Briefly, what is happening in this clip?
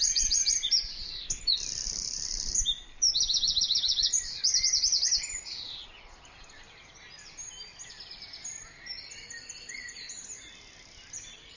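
A chorus of small songbirds chirping and singing in quick, high trills.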